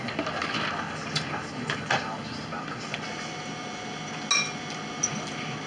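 Dishes and cutlery clinking at a dinner table: a few sharp knocks, the loudest a ringing clink about four seconds in.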